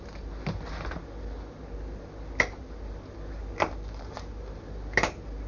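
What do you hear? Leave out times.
Hand clippers snipping through a red fox's toes at the front toe joint.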